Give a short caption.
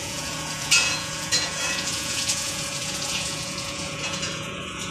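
Food sizzling as it fries in a steel kadhai.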